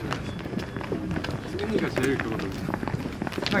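Footsteps of several people walking on pavement, with quiet, indistinct chatter among them.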